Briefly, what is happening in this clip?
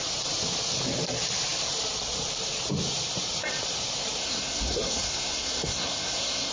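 A spoon stirring cooked jollof rice in a coated metal pot, with a few scattered taps and scrapes of the spoon against the pot over a faint steady hiss.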